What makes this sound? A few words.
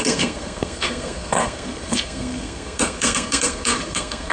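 screwdriver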